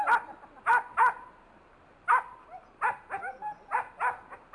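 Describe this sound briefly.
A dog barking repeatedly in quick runs of two to four barks, with brief pauses between runs.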